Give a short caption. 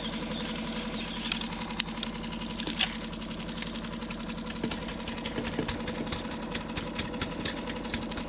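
Skiff's outboard motor idling steadily, with scattered light clicks and knocks over it.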